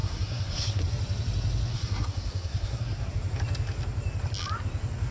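A steady low rumble with an even pulse, like an engine running, fills the background. A few short metallic clicks come from a wrench snugging the bolts that hold the ignition coil pack of a GM 3.8L V6, two early and two near the end.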